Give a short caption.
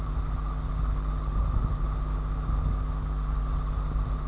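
Steady low hum with a constant hiss, unchanging throughout: background noise of the recording after the talk has ended.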